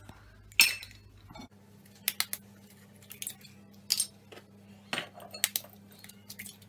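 Eggs tapped on the rim of a stainless steel mixing bowl and cracked open, one after another: a string of sharp clinks and knocks, the loudest about half a second in.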